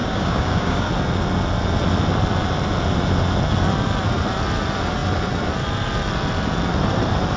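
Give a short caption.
DJI Phantom 2 quadcopter's four brushless motors and propellers whining, heard from the camera on the drone itself, the pitch wavering as the motors speed up and slow.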